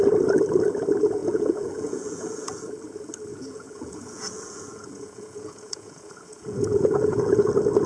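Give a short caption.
Scuba diver's exhaled bubbles gurgling out of the regulator, heard underwater.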